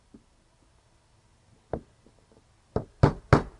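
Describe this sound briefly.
Hammer tapping small frame nails through a wooden beehive frame's top bar into the sidebar.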